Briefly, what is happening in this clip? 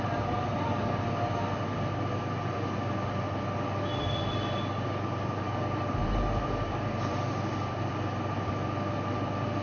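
Steady mechanical hum with a constant whining tone.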